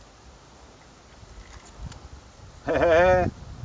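A short, wavering vocal call lasting about half a second, about three seconds in, after a stretch of faint low background.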